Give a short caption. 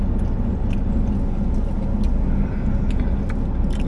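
Steady low hum of a parked car running, heard from inside the cabin, with faint scattered crunching and smacking from someone chewing a bite of crispy fried chicken sandwich.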